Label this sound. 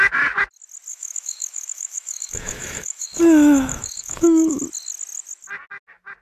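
ducks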